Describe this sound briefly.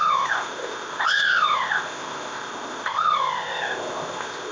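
Newborn kittens mewing.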